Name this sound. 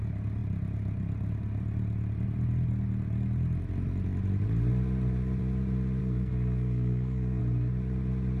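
motorcycle engine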